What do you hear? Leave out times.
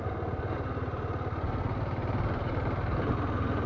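Motorcycle engine running steadily while the bike rides along, with a steady hum and the rush of travel over it.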